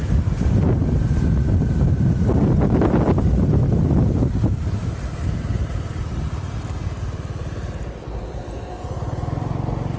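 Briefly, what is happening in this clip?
Motorbike engine running under heavy wind buffeting on the microphone while riding.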